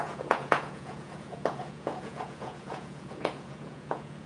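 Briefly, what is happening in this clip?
Chalk writing on a blackboard.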